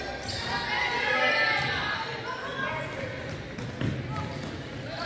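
Basketball bouncing on a hardwood gym floor as a player dribbles, low thuds in the second half, over shouting voices of players and spectators echoing in the gymnasium.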